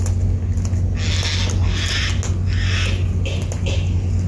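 Sulphur-crested cockatoo nibbling and crunching a biscuit held in its foot: scattered sharp clicks and a few short crackly bursts.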